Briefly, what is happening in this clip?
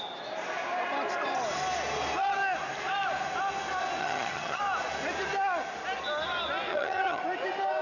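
Several raised voices shouting and calling out over one another, echoing in a large hall, with no break.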